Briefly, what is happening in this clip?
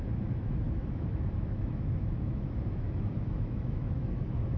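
Steady cabin rumble inside an Airbus A350-900 on descent: engine and airflow noise heard from a window seat.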